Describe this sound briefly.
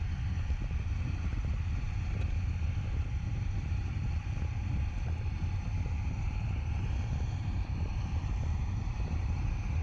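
Steady rumble and rattle of a model train running along its track, heard through a camera riding in a wagon behind a model Class 55 Deltic diesel locomotive.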